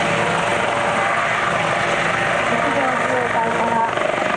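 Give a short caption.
Military helicopters' rotors and turboshaft engines running loudly at close range.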